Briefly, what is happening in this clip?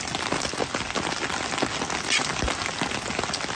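Steady rain falling on a tarp overhead, a constant patter with scattered drips.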